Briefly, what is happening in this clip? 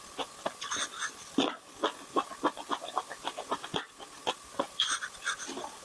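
Close-miked eating sounds: biting and chewing small round yellow fruit treats pulled off a skewer, with dense, quick clicks and crackles. A faint steady high tone sits underneath.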